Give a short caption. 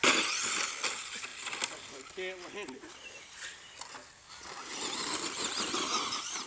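Brushed electric motor of a Traxxas Stampede RC monster truck whining up and down in repeated bursts of throttle, with its tyres crunching over dirt.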